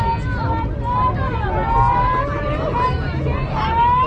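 Several voices calling out at once, overlapping drawn-out shouts and chatter with no single clear speaker, like players and spectators cheering on a softball pitch.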